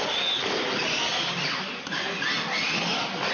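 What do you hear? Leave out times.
Electric R/C monster trucks racing.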